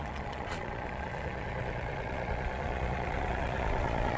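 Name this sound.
excavator engine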